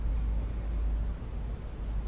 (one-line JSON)
{"title": "Arseniou, Corfu, Greece - Agia Antivouniotissa Square - Πλατεία Αγίας Αντιβουνιώτισσας", "date": "2019-04-16 11:48:00", "description": "The sound of a glass. Birds tweeting in the background.", "latitude": "39.63", "longitude": "19.92", "altitude": "16", "timezone": "Europe/Athens"}